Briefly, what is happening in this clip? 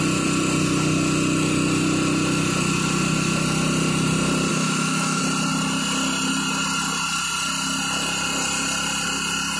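Motorcycle engine of a tricycle (motorcycle with sidecar) running steadily while riding, over a steady hiss of wind and tyres on the wet road.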